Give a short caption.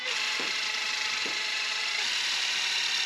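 Makita 18V cordless drill whining steadily as it drives a self-drilling screw into the van's sheet-metal roof.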